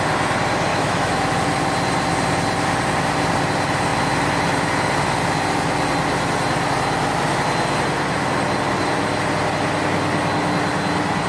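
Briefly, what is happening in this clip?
Steady, loud noise of a ship's engine room, with its diesel engines and machinery running without change.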